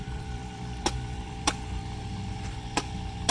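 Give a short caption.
Roman candle firing from a hand-held mount, each shot a sharp pop, about nine at uneven intervals, over a steady low hum.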